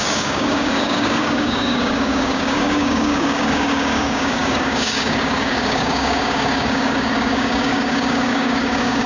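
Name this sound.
garbage truck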